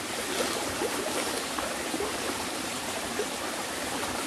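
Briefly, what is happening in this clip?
Mountain stream running over rocks: a steady rush of flowing water.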